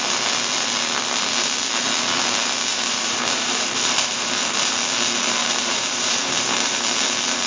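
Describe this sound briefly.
MIG welding arc running steadily on a steel lap joint, a continuous crackle as the gun works along the seam in small overlapping circles.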